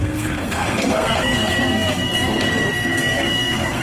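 A bus's door warning tone: after a click about a second in, a steady high two-pitch tone sounds without break while the open doors are about to close, over the low rumble of the idling bus.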